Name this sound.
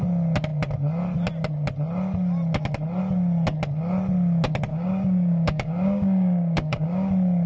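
car exhaust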